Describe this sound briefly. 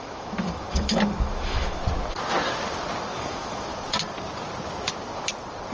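Kindling being handled and a small Yukon Wolf wood stove being lit.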